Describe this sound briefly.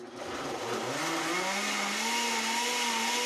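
Countertop blender motor grinding a thin liquid marinade of citrus juice and achiote paste.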